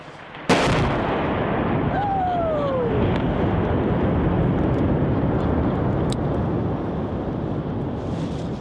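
120 mm mortar round exploding on a distant ridge: a sudden sharp blast about half a second in, followed by a long rumble that rolls on and fades slowly. A man's voice gives a short falling exclamation a couple of seconds after the blast.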